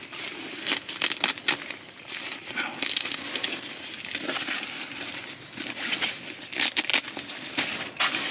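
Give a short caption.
Tent fabric rustling and crinkling, with irregular knocks and scrapes from a stainless-steel wood-stove chimney pipe being handled and fitted through the tent's chimney opening.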